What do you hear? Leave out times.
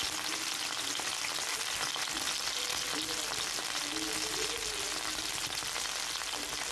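Chicken drumsticks frying in a stainless steel pan.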